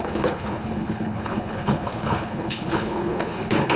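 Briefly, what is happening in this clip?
Cardboard box with a foam insert being closed and handled on a wooden desk: scattered knocks, scrapes and thumps of cardboard against wood.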